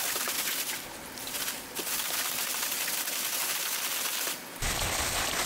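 Thin plastic bag rustling and crinkling as fish fillets are tossed in breading inside it: a short spell of rapid crackling, a pause of about a second, then a longer spell. A low rumble comes in near the end.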